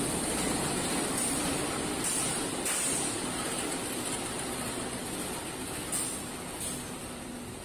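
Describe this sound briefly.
A diesel-electric locomotive hauling a passenger train rolls slowly into the station.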